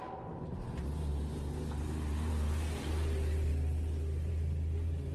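A truck driving past close by on a concrete road: its noise swells to a peak in the middle and fades, over a heavy, steady low rumble.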